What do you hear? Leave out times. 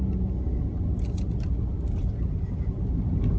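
Steady low rumble of a car's engine and tyres while driving, heard from inside the car, with a few faint clicks now and then.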